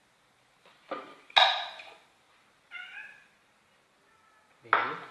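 A cat meowing several times in short, bending calls. About one and a half seconds in there is a sharp knock, the loudest sound.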